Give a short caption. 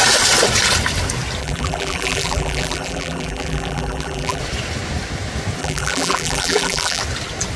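Small seawater waves lapping and splashing against shore rocks.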